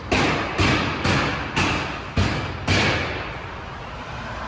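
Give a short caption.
Demolition hammering.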